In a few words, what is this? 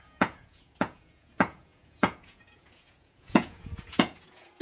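impacts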